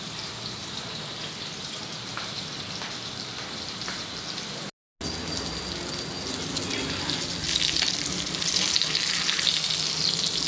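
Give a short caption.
Marinated fish pieces sizzling as they fry in oil in a pan over a medium flame.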